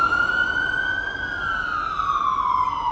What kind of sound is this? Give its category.
Sound effects > Vehicles